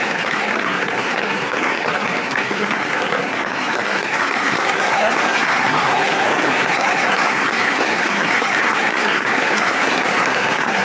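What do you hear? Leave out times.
Theatre audience applauding steadily, the dense clapping of a large crowd.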